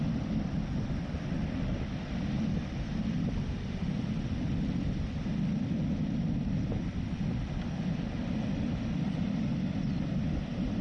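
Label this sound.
wind and surf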